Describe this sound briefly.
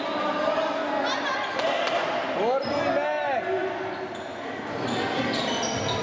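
A handball bouncing on a sports hall floor, with shouting voices echoing around the hall.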